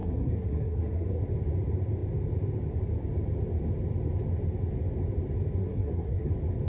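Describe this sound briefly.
Steady low rumble of a car driving, engine and tyre noise heard from inside the cabin, with a few faint clicks along the way.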